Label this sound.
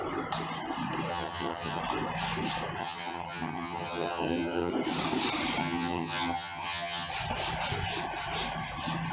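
whiteboard wiping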